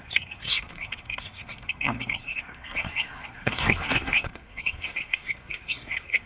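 Young game fowl peeping, many short high calls in quick succession, with a brief louder rustle about three and a half seconds in.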